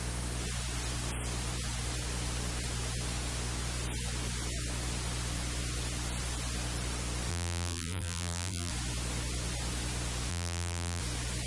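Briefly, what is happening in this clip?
Steady static hiss over a low electrical hum, with no other sound coming through.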